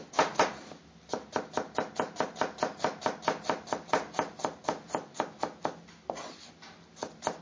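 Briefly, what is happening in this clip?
Kitchen knife rapidly chopping onion finely on a green plastic chopping board.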